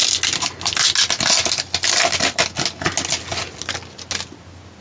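Foil trading-card pack and cards being handled: a quick run of crinkling, tearing and rustling that stops about four and a half seconds in.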